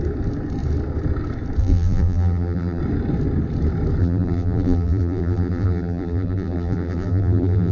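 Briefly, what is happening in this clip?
Steady rush of wind on the microphone and tyre noise from a fixed-gear bicycle riding on a wet road.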